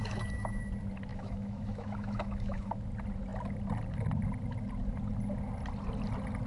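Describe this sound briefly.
Choppy lake water lapping and splashing against the hull of a plastic fishing kayak, with wind on the microphone and a steady low hum underneath.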